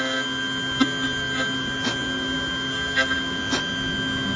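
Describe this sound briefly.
Vertical key-duplicating machine running, its motor giving a steady hum and whine while the cutter mills a dimple-key copy, with a few light ticks as the cutter and tracer touch the metal.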